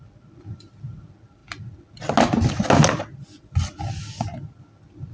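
Headphones and their cardboard box being handled: a loud rustling scrape with two sharp clicks about two seconds in, then a softer rustle about a second later.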